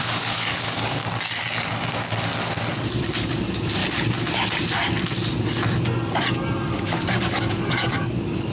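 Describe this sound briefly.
Steak and sliced mushrooms frying in oil in a frying pan, turned with tongs.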